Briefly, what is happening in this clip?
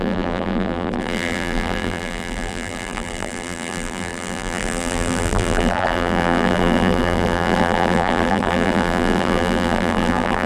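Mountain bike rolling along a gravel track: continuous tyre noise on the loose surface with the bike rattling over the bumps.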